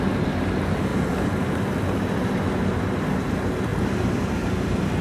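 Steady low drone of a pusher boat's diesel engine driving a convoy of scrap-laden barges, with wind rumbling on the microphone.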